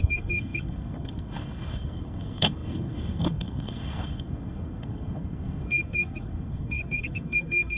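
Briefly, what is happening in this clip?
Handheld metal-detecting pinpointer beeping in groups of quick, high-pitched pulses as it is worked through wood-chip mulch.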